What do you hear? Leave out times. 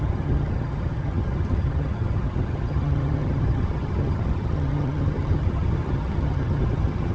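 Flight-deck noise of an Airbus A340-300 taxiing, heard inside the cockpit: a steady low rumble from the four idling CFM56 engines and the rolling aircraft.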